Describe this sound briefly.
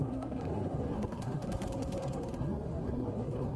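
Steady engine and tyre noise inside a patrol car cruising at highway speed, with a low hum running under a wide rush of road noise.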